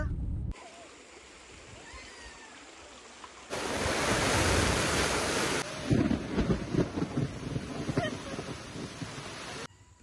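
Rushing river water, heard in several short clips cut one after another, loudest about three and a half to five and a half seconds in. Wind buffets the microphone in the later part.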